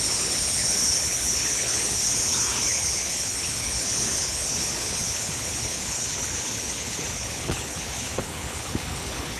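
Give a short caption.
Cicada buzzing.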